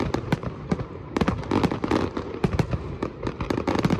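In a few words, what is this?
fireworks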